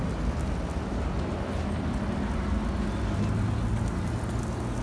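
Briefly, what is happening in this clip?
Street traffic.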